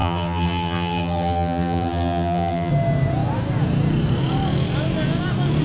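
A siren giving one long wail that falls slowly in pitch over about three seconds, over a steady low rumble and voices.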